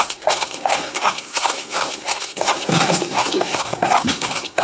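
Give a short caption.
Wooden pestle pounding ginger, garlic and chili into a paste in a small wooden mortar.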